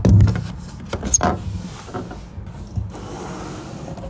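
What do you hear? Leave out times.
Handling noise: several sharp knocks and thumps with some rubbing, as a phone and a foam takeout container are moved about on a wooden table.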